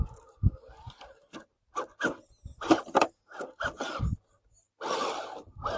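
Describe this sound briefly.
Radio-controlled rock crawler's electric motor and drivetrain whining in stop-start bursts as it climbs a rock pile, with its tyres scraping and grinding over the rocks.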